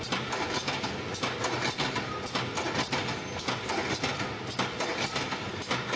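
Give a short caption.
Hinge joint field fence weaving machine running, a steady fast metallic clatter of many rapid clicks and knocks as it works the wire.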